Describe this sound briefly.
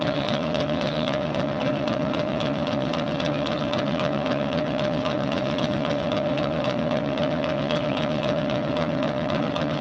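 Diesel-electric locomotive idling steadily: a low engine drone with a steady whine held on top.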